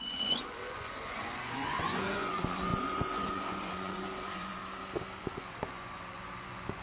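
Electric motor and propeller of a small foam delta-wing RC plane spinning up with a quickly rising whine, then held at a steady high whine at full throttle. It is loudest about one and a half to two and a half seconds in and eases a little as the plane flies away. A few short knocks come in the middle.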